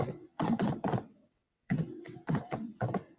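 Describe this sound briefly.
Computer keyboard typing.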